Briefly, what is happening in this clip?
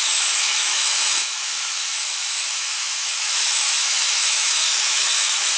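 A few light clicks and knocks.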